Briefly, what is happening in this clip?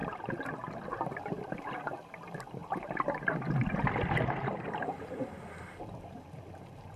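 Scuba diver breathing through a regulator underwater.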